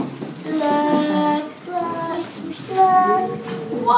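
A child's voice drawn out in three long, held notes, sung rather than spoken.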